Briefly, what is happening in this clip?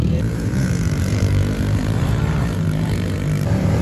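Small 110cc pit bike engines revving up and down as the bikes ride the dirt track, the pitch rising and falling again and again as riders accelerate and back off.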